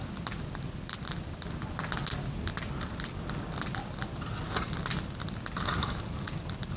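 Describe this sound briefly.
A heap of dry, cut raspberry canes burning in the open and crackling with irregular sharp pops.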